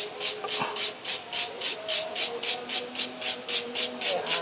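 Quick, even scrubbing strokes, about three to four a second, as caked carbon deposits are scrubbed off a clogged motorcycle engine part.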